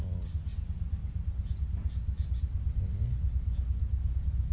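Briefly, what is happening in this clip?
Steady low rumble of wind buffeting the microphone, with a few faint high bird chirps and soft rustles.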